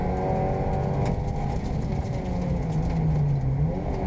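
Škoda Fabia 1.4 rally car's engine, heard from inside the cabin, running hard at high revs on a stage, its pitch rising and falling with the throttle.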